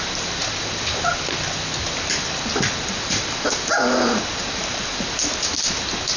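Dalmatian puppies eating from a stainless steel feeding pan: scattered small clicks and smacks. A little over three and a half seconds in, one puppy gives a short whine of about half a second.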